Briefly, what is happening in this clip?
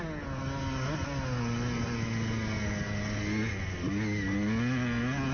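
Dirt bike engine heard from on the bike as it rides, revving up and dropping back again and again with the throttle.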